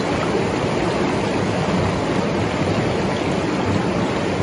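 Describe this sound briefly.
Shallow stream rushing steadily over stones.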